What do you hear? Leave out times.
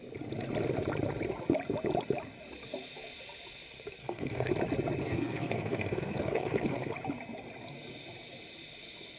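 Scuba diver breathing through a regulator underwater.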